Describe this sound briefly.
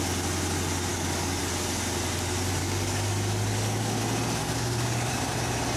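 Diesel engines of a Trenitalia Minuetto regional multiple unit running under load as the train pulls away.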